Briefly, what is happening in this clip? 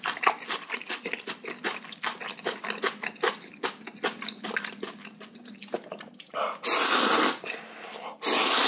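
Close-up slurping and chewing of spicy instant ramen noodles: about five long, loud slurps, with fast wet chewing clicks in between.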